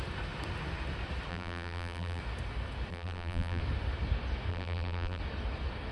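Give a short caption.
Freight train boxcars rolling away on the rails at the tail of the train: a steady low rumble of steel wheels on track.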